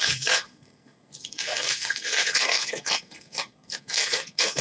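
Foil wrapper of an Upper Deck hockey card pack being torn open and crinkled, in a string of short rustling bursts with a longer crinkle from about one and a half seconds in.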